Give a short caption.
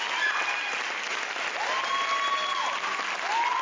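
Audience applauding, with long high-pitched cheers rising and falling over the clapping several times.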